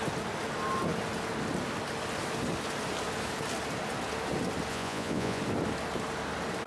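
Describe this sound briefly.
Harbourside wind rushing over the microphone.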